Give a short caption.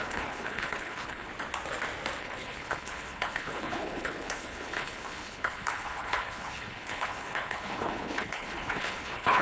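Table tennis ball knocking back and forth on the table and the paddles in a rally: a steady run of short, sharp clicks.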